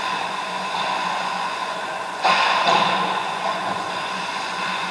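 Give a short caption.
Ice hockey play echoing in an indoor rink.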